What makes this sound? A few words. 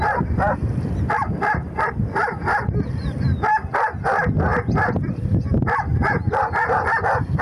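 dog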